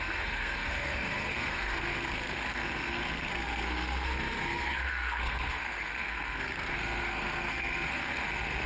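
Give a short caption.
Go-kart engine running flat out on a lap, its pitch rising and falling as it accelerates out of corners and eases off into them, over a steady low rumble.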